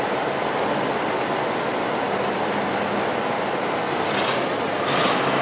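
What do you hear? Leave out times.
Old Studebaker pickup truck driving slowly, its engine running with a steady sound.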